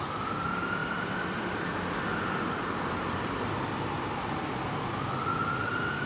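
Emergency-vehicle siren wailing, one tone rising and falling slowly, rising about half a second in, falling midway and rising again near the end, over a steady low rumble.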